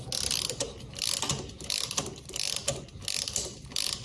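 Hand ratchet clicking in short bursts, about seven strokes spaced roughly half a second apart, as it turns the press screw of a chain breaker tool to push a pin out of a motorcycle drive chain.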